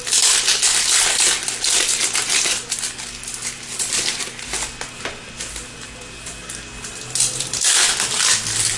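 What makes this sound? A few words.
foil wrapper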